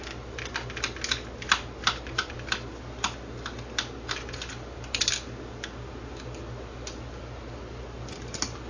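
Irregular light clicks and taps of small plastic parts and screws being handled as a clock's projector module is unscrewed and worked loose from its plastic housing, thickest in the first half, over a steady low hum.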